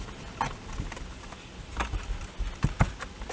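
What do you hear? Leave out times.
Scattered, irregular knocks and taps over a low rumble, as of things being handled and set down on the camper's wooden floor and framing.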